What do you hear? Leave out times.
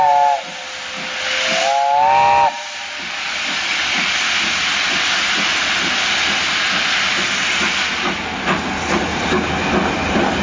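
Steam locomotive 70000 Britannia pulling away, with loud, steady hissing of steam from its open cylinder drain cocks.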